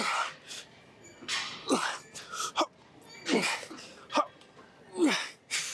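A man grunting through a heavy set of seated machine rows: a forceful breath out with a falling grunt on each rep, four times, about one every 1.7 seconds, with quicker breaths in between.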